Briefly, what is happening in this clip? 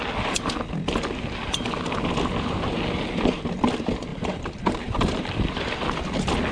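Mountain bike riding fast down a dry dirt trail: a steady rush of tyres on loose dirt and wind across the microphone, broken by frequent sharp clicks and clatters as the bike hits rocks and roots.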